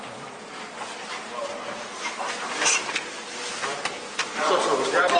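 Indistinct men's voices talking in a large hall, with a few sharp smacks of punches landing on focus mitts, the clearest about two and a half seconds in.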